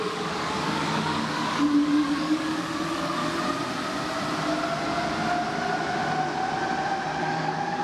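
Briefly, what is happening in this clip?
Alstom NS-16 metro train accelerating away from the platform.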